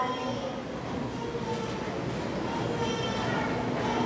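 A woman's voice, faint and drawn out, at a microphone, half buried under a loud, steady rushing rumble.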